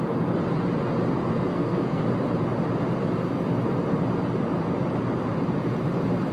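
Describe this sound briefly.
Car driving at expressway speed: a steady mix of tyre, engine and wind noise heard from inside the cabin.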